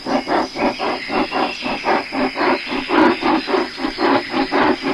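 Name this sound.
animal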